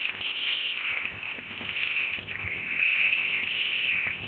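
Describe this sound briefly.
A dense chorus of many frogs calling together, faint, steady and unbroken, swelling and easing slightly.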